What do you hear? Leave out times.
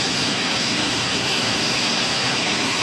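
John Deere 4440's turbocharged six-cylinder diesel running hard under load as the tractor drags a weight-transfer pulling sled. It is a loud, steady engine drone with no let-up.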